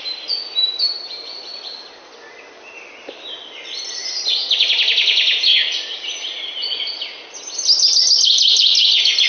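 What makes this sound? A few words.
bird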